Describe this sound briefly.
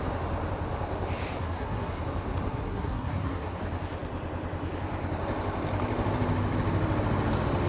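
Honda CBR500 motorcycle's parallel-twin engine running steadily as the bike rolls at low speed, with a low rumble on the camera mic.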